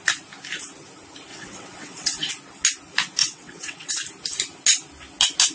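Cooking spoon scraping and clinking against a pan while stirring fried onions with garlic paste and chilli powder: irregular sharp clicks, sparse at first and coming thicker from about halfway through.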